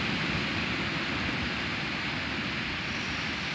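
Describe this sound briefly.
Small waves breaking and washing up a sandy beach: a steady rushing surf that swells and eases several times, loudest late on.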